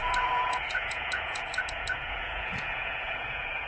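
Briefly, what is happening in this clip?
Ailunce HS-2 (Q900P) shortwave transceiver playing steady receiver hiss through its small speaker while tuned to the 20-metre band in upper sideband.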